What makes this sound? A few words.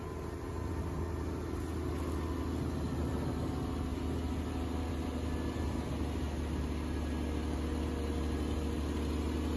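grader engine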